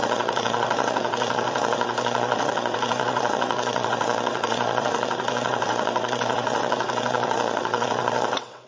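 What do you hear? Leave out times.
Central Machinery (Harbor Freight) 8-inch 5-speed bench drill press motor and belt drive running, very noisy, almost like a diesel engine knocking. The owner traces the noise to the top end: pulleys not tightened down on the spindle and motor shaft, and the belt rubbing on a wire clamp.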